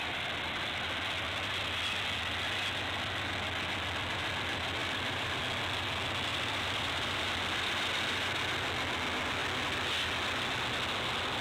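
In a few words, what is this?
diesel locomotive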